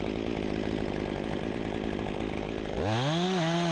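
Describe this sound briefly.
Top-handle chainsaw running under load, cutting across an oak trunk.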